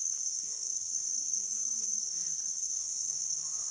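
Cicadas singing in a steady, high-pitched chorus, with faint voices underneath.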